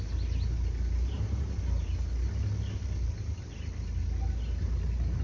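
Outdoor ambience: a steady low rumble with a bird's short falling chirps repeating every second or so.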